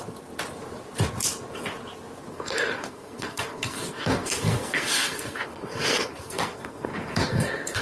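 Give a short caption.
Soft paper-handling sounds of cardstock tabs being folded and creased: scattered faint clicks and rustles.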